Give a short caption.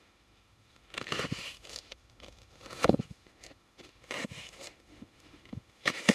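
Knife slicing through a raw onion.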